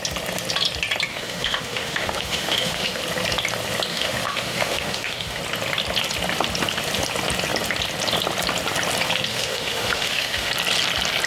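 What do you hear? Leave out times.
Breadcrumb-coated chicken pieces deep-frying in a pot of hot oil.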